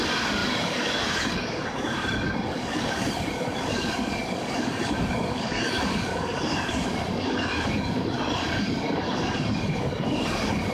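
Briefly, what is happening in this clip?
Tank cars of a freight train rolling past close by: a steady rumble of steel wheels on rail, with a rhythmic clatter over the rail joints and a high, wavering metallic squeal from the wheels.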